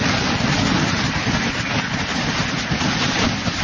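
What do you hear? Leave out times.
Wind buffeting the microphone.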